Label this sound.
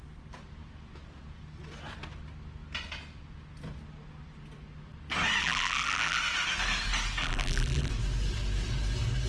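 car engine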